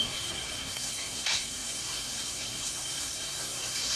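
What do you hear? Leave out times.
Floured snapper sizzling as it fries in oil in a frying pan.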